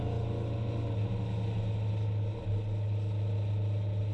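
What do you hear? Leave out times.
A vehicle engine running loudly and steadily under way on the road.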